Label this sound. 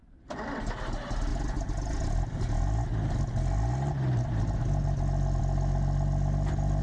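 truck engine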